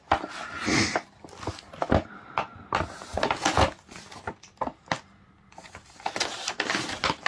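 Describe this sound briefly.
Sheets of printer paper rustling and crinkling as they are handled and a page is turned over, in two spells of rustling.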